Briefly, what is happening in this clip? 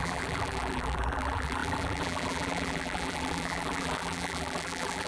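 KiHa 40 series diesel railcar pulling out, its diesel engine running under power with a steady low drone, over the rumble of its wheels on the rails as it passes close by.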